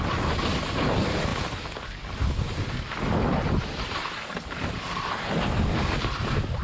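Skis hissing and scraping through snow in a series of turns, with wind rushing over the microphone; the noise swells and fades with each turn.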